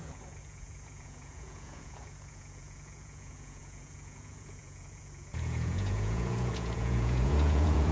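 Four-wheel-drive jeep engine running low and steady, then revving up suddenly about five seconds in. Its pitch climbs and holds high near the end, as if pulling on a climb.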